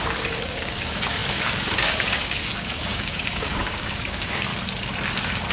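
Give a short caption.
Water from a hose spraying onto an elephant's hide and splashing on a wet concrete floor: a steady hiss of spray and splatter.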